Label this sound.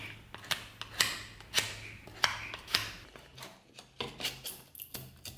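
wood scraping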